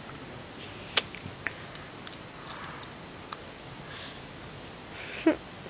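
A few faint clicks over quiet room tone: plastic dental retainers with expanders being pressed back onto the teeth, with one sharper snap about a second in. A brief vocal sound comes near the end.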